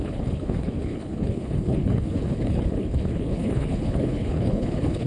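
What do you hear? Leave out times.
Downhill mountain bike run heard from a helmet-mounted camera: wind buffeting the microphone and tyres rumbling over dirt and rock, with sharp knocks and rattles from the bike over bumps.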